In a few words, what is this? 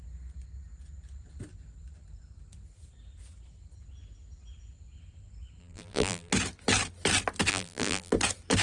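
digging stick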